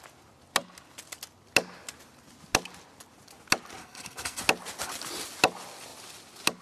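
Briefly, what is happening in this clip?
Gränsfors Bruks Mini Hatchet chopping a notch into a log.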